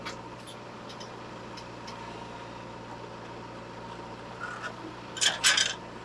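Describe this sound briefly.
JCB 3DX backhoe loader's diesel engine running steadily at close range.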